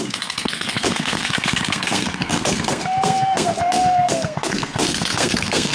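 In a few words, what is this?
gunfire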